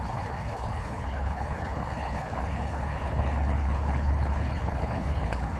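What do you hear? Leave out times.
Open-air background.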